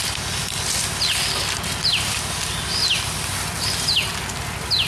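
A bird calling over and over: a short high whistle that slides quickly downward, about once a second, over a low steady rumble.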